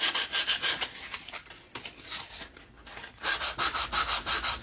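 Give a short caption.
Sandpaper worked by hand back and forth over the steel of an old Plumb axe head, scouring off rust.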